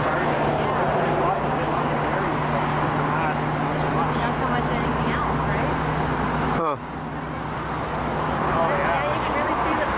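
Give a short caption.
Several people's voices talking indistinctly over a steady low hum of a vehicle engine running, with road noise.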